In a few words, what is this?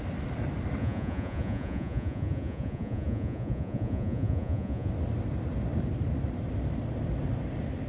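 ocean surf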